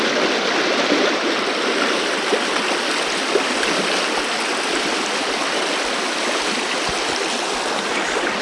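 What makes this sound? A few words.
river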